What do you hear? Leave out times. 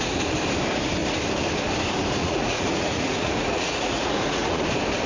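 Interior noise of an R142 New York City Subway car running at speed: a loud, steady rumble of wheels on rail with running clatter, unchanging throughout.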